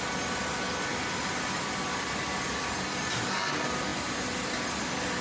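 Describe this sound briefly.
Fully automatic horizontal hydraulic baler running, its motor and pump giving a steady hum with a few held tones.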